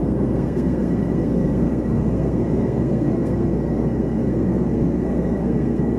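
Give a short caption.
Steady cabin roar inside a Bombardier CRJ regional jet in flight: rushing air and the hum of its rear-mounted turbofan engines, with a faint high whine throughout.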